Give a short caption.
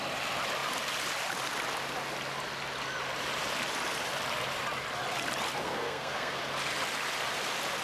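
Small lake waves breaking and washing up over sand at the shoreline: a steady wash of water noise.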